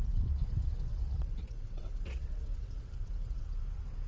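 Food sizzling in hot fat in a frying pan, with a few light clicks and a steady low hum underneath.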